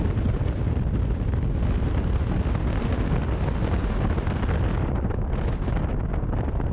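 Wind buffeting a camera microphone mounted low on the outside of a moving VW Beetle, mixed with tyre and road noise; a steady, heavy rush.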